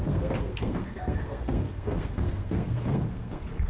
Lausanne, Parc Mon Repos - Büro visarte
Visarte canton vaud, Waadt, Parc mon Repos unter Bundesgericht in Lausanne